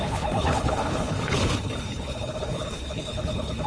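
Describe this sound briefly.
Night-time animal calls: several short runs of rapid, evenly spaced calling notes, one run slower and higher than the others, over a steady thin high insect drone.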